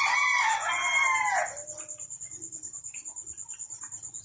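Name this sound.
rooster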